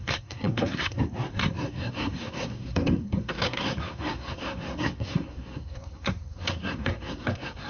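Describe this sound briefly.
Hand tools working wood.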